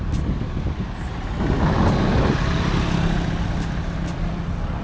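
Street traffic: motor vehicles running and passing close by, a louder swell as one goes past about two seconds in, then a steady low engine hum.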